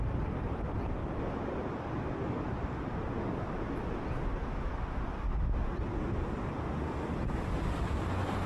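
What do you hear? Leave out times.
Car being driven through city streets.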